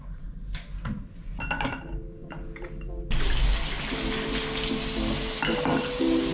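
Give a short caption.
Light clicks and clatter of toiletries and a glass on a bathroom counter.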